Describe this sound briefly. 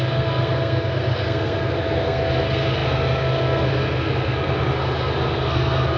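Coal train's GE diesel-electric locomotives running, a steady low engine drone with a high whine held on several steady tones above it.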